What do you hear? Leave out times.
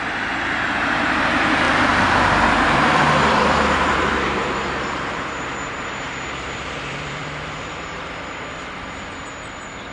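John Deere 1470E harvester running steadily, engine and hydraulics humming.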